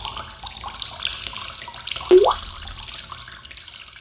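Water trickling with many small quick drips. About halfway through, one louder water drop plops, its pitch rising, as the sound of a drop falling into water.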